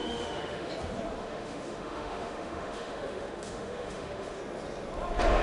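Ambience of a large indoor sports hall: a steady low murmur with faint distant voices, growing louder about four and a half seconds in.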